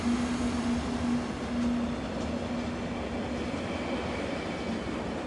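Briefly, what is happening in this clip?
Freight train passing behind two electric locomotives.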